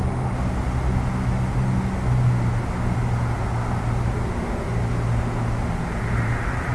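Model airplane's electric motor and propeller running steadily in flight, a low hum with a rushing hiss of wind and prop wash above it.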